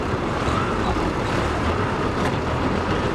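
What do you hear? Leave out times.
Diesel engines of a wheel loader and a mud-stuck light truck loaded with oil palm fruit, running hard under load as the loader pushes the truck through the mud, with the engine note swelling and easing now and then.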